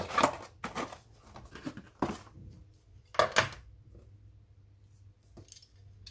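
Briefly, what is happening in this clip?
Hands handling a desk microphone and its plastic holder and stand.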